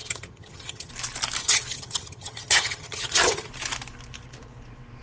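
Trading-card packs and cards being handled: irregular crinkling and rustling of foil pack wrappers and cards, with a few louder crinkles in the middle that die away near the end.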